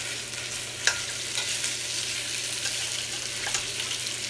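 Lamb pieces sizzling as they brown in hot olive oil in a stainless steel pot, stirred with a metal spoon that clinks sharply against the pot about a second in and again at the end.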